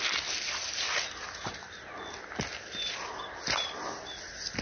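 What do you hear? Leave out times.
Footsteps crunching and rustling through dry grass and brush, in irregular steps with stems brushing and snapping, and a few spells of low rumble in between.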